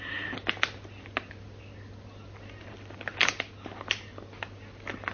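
Clear plastic biscuit bag crinkling in the hands, in scattered sharp crackles as it is turned and held up.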